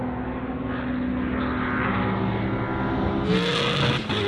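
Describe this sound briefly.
BMW GT3 race car engines on track, rising and falling in pitch with gear changes.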